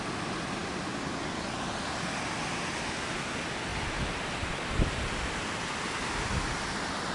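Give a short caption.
Steady rush of a mountain torrent mixed with wind on the microphone, with low wind buffets now and then.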